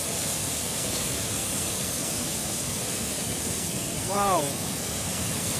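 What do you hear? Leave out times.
River whitewater rushing steadily over a waterfall, getting gradually louder through the clip.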